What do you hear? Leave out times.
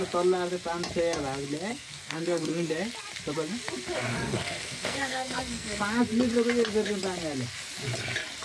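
Broiler chicken pieces sizzling as they fry in hot oil in a wok, with a steady hiss. A metal spatula stirs them, scraping along the pan in repeated strokes.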